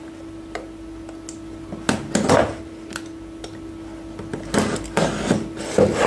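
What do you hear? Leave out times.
Utility knife slitting the plastic wrapping on a cardboard phone box.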